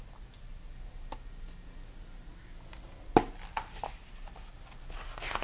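An open hardcover picture book being handled and held up: faint paper clicks and rustles, with one sharp knock about three seconds in and a few more rustles near the end.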